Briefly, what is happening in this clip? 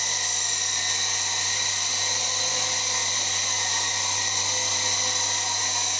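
Revell White Wolf electric RC helicopter's motors and coaxial rotors running with a steady high whine as it hovers.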